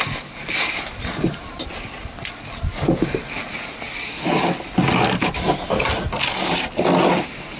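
Chopped cabbage leaves and carrot being pressed and packed down by hand in an enamel basin, giving irregular soft crunching and rustling with a few sharp clicks.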